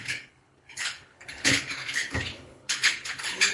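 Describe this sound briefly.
China plates and dishes clattering and clinking as they are picked up and set down on a serving tray, a string of sharp separate knocks.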